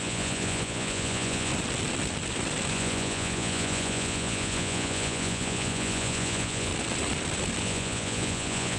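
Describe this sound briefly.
Tecnam P2002 Sierra ultralight in steady cruise: its Rotax 912 four-cylinder engine and propeller running evenly under heavy wind rush on a camera mounted beneath the wing. A steady high whistle sits over it.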